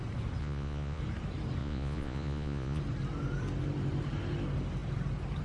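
A steady low motor hum.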